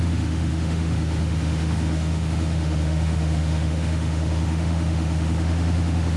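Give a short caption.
Mud truck engine idling steadily at close range.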